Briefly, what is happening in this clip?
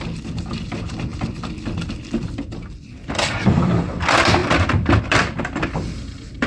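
Plastic covers and panels of an HP LaserJet Pro 4001n laser printer being handled and clicked back into place during reassembly.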